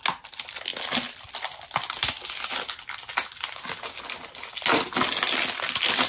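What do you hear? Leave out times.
Packaging crinkling and tearing as a Blu-ray is unwrapped by hand: a few light clicks.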